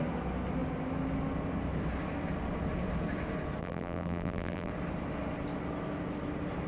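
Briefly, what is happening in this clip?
Mercedes-Benz O405G articulated bus's six-cylinder diesel engine running under way.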